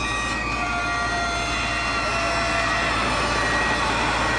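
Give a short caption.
Heavy crane machinery handling a steel foundation pile: a steady low rumble and mechanical noise.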